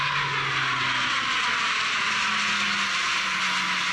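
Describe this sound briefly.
Turboprop engines of a Lockheed C-130J Super Hercules on a low display pass: four Rolls-Royce AE 2100 turboprops and six-blade propellers.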